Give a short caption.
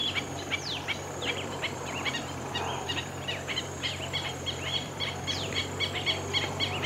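Several wild birds calling and singing together: a fast, continuous run of high chirps.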